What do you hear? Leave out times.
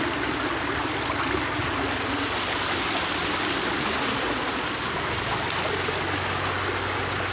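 Muddy water rushing steadily through a concrete culvert pipe and pouring over rocks.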